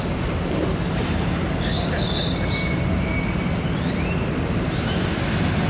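Outdoor street ambience: a steady low rumble with a few faint, short high chirps, one rising near the end.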